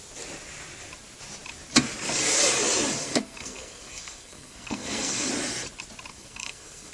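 A heavy steel equipment cabinet being slid and turned on a cloth-covered surface: two scraping slides, the first opening and ending with a knock, the second shorter.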